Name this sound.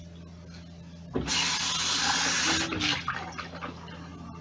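water splashing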